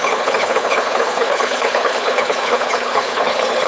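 Outdoor worksite ambience: a steady hiss with a low hum from distant machinery, and scattered faint bird chirps.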